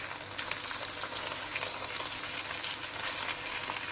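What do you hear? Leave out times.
Eggs frying on a layer of grated mozzarella in a nonstick pan, with a steady hissing sizzle.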